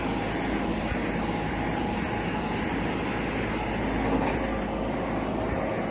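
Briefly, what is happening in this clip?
Loud, steady urban vehicle noise: a continuous rumble and hiss.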